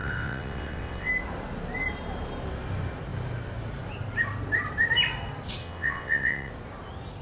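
Small birds chirping in short high notes: a couple of chirps early and a quick string of them about halfway through, over a low steady background rumble.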